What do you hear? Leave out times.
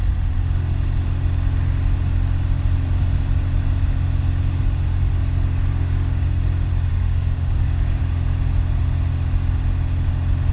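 1972 Triumph Tiger's parallel-twin engine running steadily on the move, its note shifting a few times as the engine speed changes.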